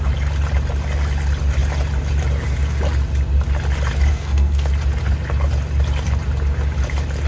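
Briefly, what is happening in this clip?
Water pouring and gurgling out of a kitchen sink drain as a 3/8-inch hydro-jetting hose at 4000 PSI scours inside the pipe, over the steady low hum of the jetter machine running.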